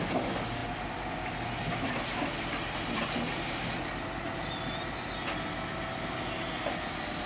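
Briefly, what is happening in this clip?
Heavy diesel engine of a wheel loader running steadily, with its hydraulics whining as it moves a scrap pickup truck.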